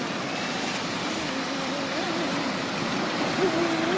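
Steady wash of sea surf. Across the middle a faint, drawn-out voice wavers up and down in pitch.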